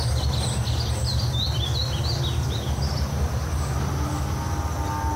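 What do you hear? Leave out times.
Bird and insect ambience: a steady high insect drone over a low, even rumble, with three spells of rapid high chirping from small birds.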